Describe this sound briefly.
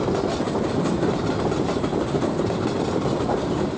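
Freight train's covered hopper cars rolling past close by: a steady rumble of steel wheels on rail with clickety-clack over the rail joints.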